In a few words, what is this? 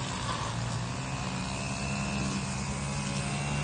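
engine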